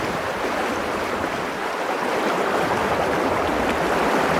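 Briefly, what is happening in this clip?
Fast, shallow river current rushing and splashing around the legs of a person standing in it: a steady rush of water.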